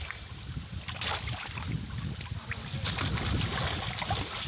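Wind rumbling on the microphone, with scattered light taps and wet clicks.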